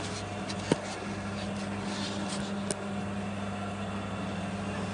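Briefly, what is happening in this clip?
A steady low hum, with a few light handling clicks and rustles.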